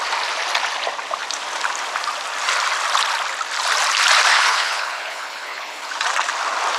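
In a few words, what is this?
ocean waves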